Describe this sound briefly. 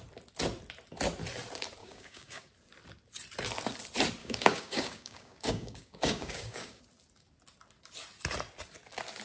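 Thick clay-mixed slime being kneaded, pressed and stretched by hand, giving dense sticky crackling and clicking. It comes in louder spells with quieter lulls between, as the slime is squeezed and pulled apart.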